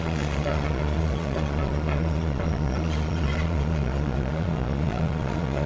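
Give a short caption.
Heavy diesel mining machinery running.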